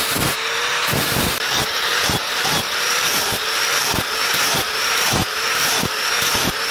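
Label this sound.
angle grinder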